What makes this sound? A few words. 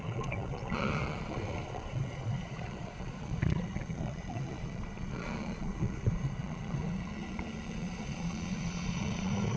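scuba bubbles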